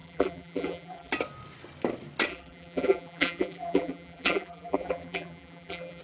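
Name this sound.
spatula stirring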